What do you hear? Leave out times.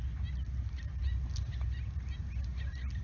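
Small birds chirping in short, repeated calls.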